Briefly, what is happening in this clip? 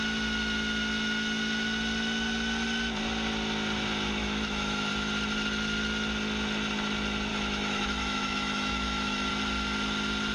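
Aprilia Tuono V4 R's V4 engine running through a full titanium Akrapovic Evo exhaust with a carbon-fibre can while the bike rides along. The engine note climbs slowly.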